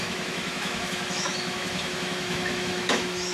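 Small motor scooter engine running low as the scooter pulls up, settling into a steady idle hum. Small birds chirp several times, and a single sharp click comes a little past two and a half seconds in.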